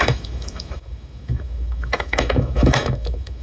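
Plastic clicking of a toy vending machine's push-button compartment being pressed by a finger: scattered small clicks, then a louder plastic clatter near the end.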